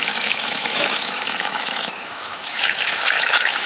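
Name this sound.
water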